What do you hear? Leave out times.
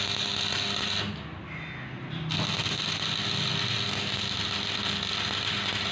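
Stick (shielded metal arc) welding on square steel tubing.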